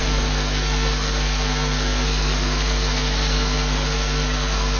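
Steady hiss with a low hum and a faint high whine: the recording's background noise, with no other sound.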